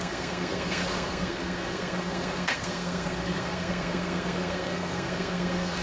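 Steady low machine hum of a fan-like appliance running in a small room, with one short sharp click about two and a half seconds in.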